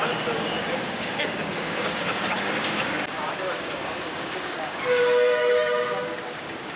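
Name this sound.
horn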